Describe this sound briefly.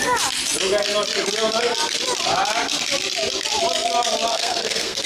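Wooden folk percussion, mainly wooden spoons and a wooden ratchet (treshchotka), clattered by children in a rapid, uneven stream of clicks. Voices talk over the clatter throughout.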